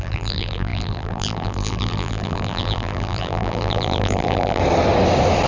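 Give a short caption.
Small birds chirping repeatedly in quick short notes.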